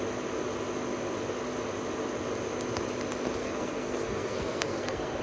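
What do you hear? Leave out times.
Aquarium pump running with a steady hum and hiss.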